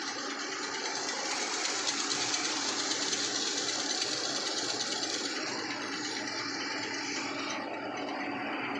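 Tractor-driven mini rice mill running under load, its huller and polisher turning steadily, with the tractor engine held at about 1500 rpm for hard paddy. A steady rushing hiss runs over the machine noise and drops away about seven seconds in.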